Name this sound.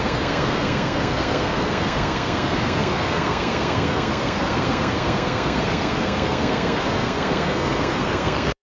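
waterfall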